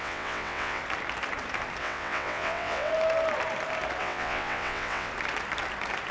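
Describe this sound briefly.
Concert audience applauding steadily.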